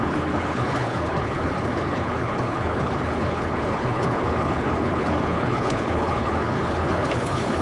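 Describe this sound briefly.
Steady road noise heard inside a moving car's cabin: tyres on the pavement and the engine at cruising speed.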